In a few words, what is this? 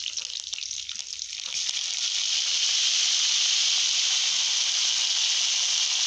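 frying oil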